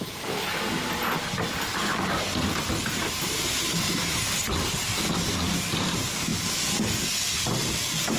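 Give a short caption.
Several electric sheep-shearing machines running at once, a steady mechanical buzz and hiss, with irregular thumps and knocks from the wooden shearing board as shearers and sheep move on it.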